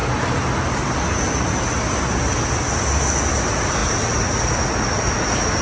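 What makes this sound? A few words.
ambient noise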